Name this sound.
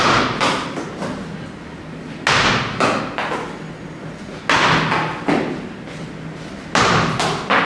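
ball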